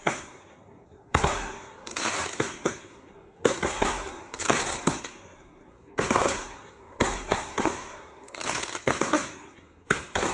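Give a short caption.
Aerial fireworks bursting in quick volleys.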